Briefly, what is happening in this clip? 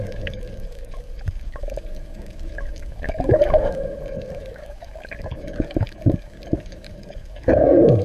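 Water heard underwater through a GoPro's waterproof housing.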